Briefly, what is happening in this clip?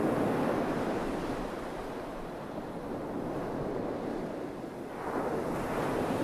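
Sea waves breaking on a sandy beach and washing up the shore.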